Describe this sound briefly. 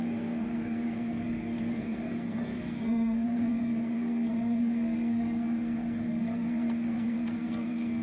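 An engine running steadily at a constant speed.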